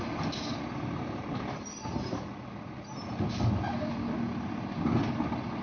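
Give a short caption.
Mack LR garbage truck working an automated side-loader.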